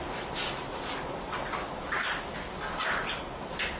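Scattered clinks and clatters of metal hand tools being rummaged through while searching for the right socket, a few irregular knocks with a faint metallic ring near the end.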